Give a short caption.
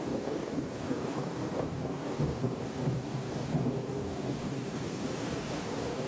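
Steady rain hiss.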